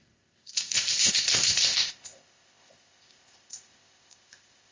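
Plastic drink-mix packet crinkling as it is handled and opened, a quick run of sharp crackles lasting about a second, followed by a few faint ticks.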